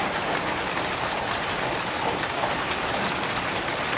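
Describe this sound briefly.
Rain falling steadily: an even hiss of many small drops landing.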